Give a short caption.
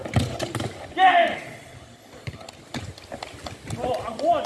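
Players' voices calling out on an open court.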